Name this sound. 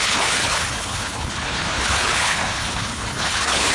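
waves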